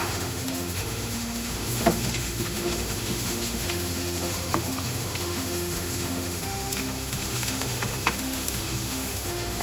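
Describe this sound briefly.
Sujuk slices and eggs sizzling steadily in oil in a nonstick frying pan.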